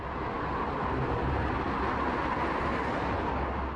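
Street ambience of city traffic: a steady wash of passing vehicles. It fades in at the start and cuts off suddenly at the end.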